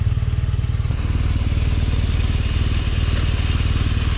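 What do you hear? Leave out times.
BMW R1200 GS flat-twin motorcycle engine idling.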